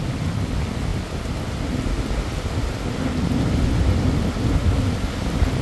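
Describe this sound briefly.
Heavy rain pouring steadily onto pavement and grass, with thunder rumbling low underneath.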